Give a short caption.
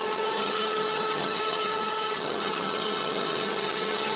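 CNC router spindle running with a steady whine while its small end mill cuts through a maple board on a cutout pass.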